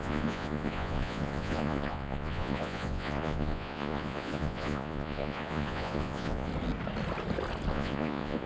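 Choppy sea water splashing and slapping irregularly against the hull of an inflatable dinghy as it is rowed, with wind buffeting the microphone.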